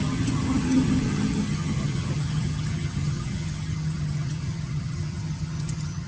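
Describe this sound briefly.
A low, steady motor-engine drone.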